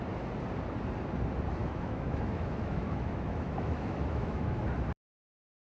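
Steady rush of wind on the microphone mixed with water and boat noise, cutting off abruptly to silence about four and a half seconds in.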